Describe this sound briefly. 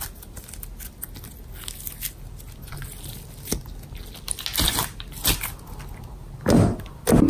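Slime being handled by hand: scooped out of small plastic containers, squeezed from a plastic squeeze bottle and worked between the fingers. Irregular crackling, crinkling sounds come in separate bursts with quiet gaps between.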